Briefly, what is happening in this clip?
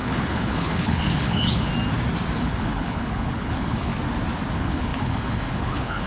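Steady rumble of road traffic from a busy roundabout, with a few short bird chirps.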